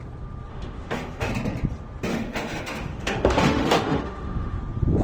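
Scraping and rustling noises, several in a row between about a half and three and a half seconds in, with a couple of short knocks near the end, over a low rumble.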